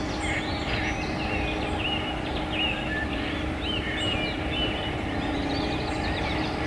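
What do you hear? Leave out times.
Many small birds chirping and trilling in a spring chorus over a faint steady engine hum from an approaching Class 33 diesel locomotive.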